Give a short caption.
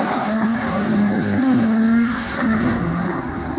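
Peugeot 106 Rallye's four-cylinder petrol engine revving hard and easing off again and again as the car is driven through a cone slalom, its note climbing and dropping with each acceleration and lift.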